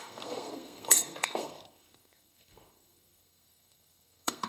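Flour being tipped into a stand mixer's bowl: a sharp knock and clinks of the container against the bowl, with a soft rustling pour, in the first two seconds. Then quiet, with two small clicks near the end.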